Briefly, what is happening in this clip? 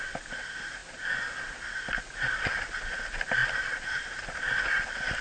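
Mountain bike riding over a rough dirt singletrack, heard from a camera mounted on the bike or rider.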